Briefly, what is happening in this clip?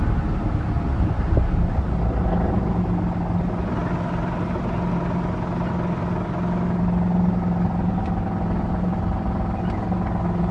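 Engine and road noise heard from inside a moving vehicle: a steady hum with a few held engine tones.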